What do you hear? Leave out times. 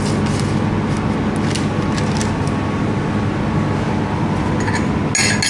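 Metal kitchen utensils, a truffle slicer and a steel tray, clinking and clattering on a stainless-steel counter.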